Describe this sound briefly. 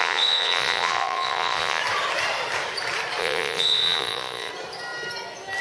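A handball bouncing on the sports-hall floor during play, amid high voices shouting and calling across the echoing hall.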